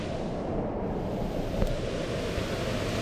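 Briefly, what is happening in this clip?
Steady rushing of a small waterfall cascading over rocks into a stream.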